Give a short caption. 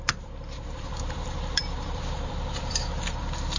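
Hammer tapping a steel punch against the torch-cut cotter pin of an excavator's steel track master pin.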